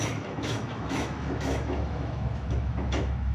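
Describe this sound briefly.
Micro wrench working a headlight-assembly bolt loose.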